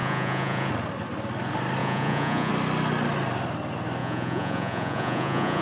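Motorcycle engine running at low speed as the bike rolls slowly, its note dipping briefly about half a second in, over a steady rushing noise.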